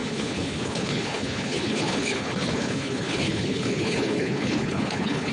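Mountain bike rolling along an asphalt road: a steady low rumble of tyres and riding, with light rattling clicks from the bike. A short high-pitched beep sounds near the end.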